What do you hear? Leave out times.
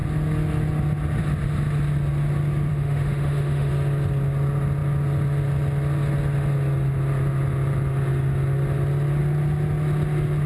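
Onboard sound of the #39 race car's engine.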